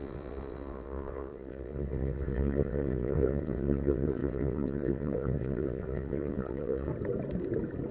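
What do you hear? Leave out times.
Scuba diver's regulator breathing underwater: long bubbling, crackling exhalations.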